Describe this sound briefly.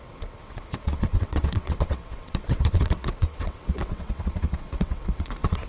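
Computer keyboard typing: a quick, irregular run of keystroke clicks.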